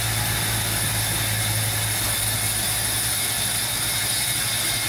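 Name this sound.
band saw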